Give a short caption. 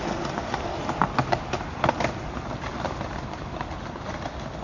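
Skateboards rolling on a concrete path.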